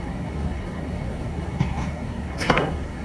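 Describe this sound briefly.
Occasional clinks and knocks of a metal ladle and a small bowl against a stainless steel mixing bowl as seasonings are added, about six in all.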